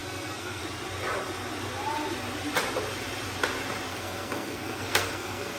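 Robot vacuums, iRobot Roombas among them, running steadily on a tile floor strewn with water beads. Three sharp clicks come about halfway through, a little later, and near the end.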